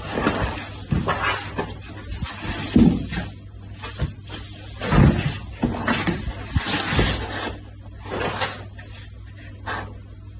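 Cat shifting about inside a cardboard box: faint scratching and rubbing on the cardboard, with a few soft thumps, the loudest about two and a half and five seconds in.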